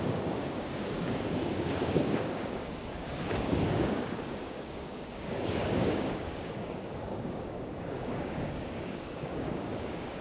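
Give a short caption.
Choppy sea splashing and rushing against the side of a boat, with wind buffeting the microphone; the noise rises and falls in irregular surges.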